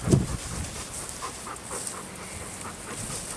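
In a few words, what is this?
animal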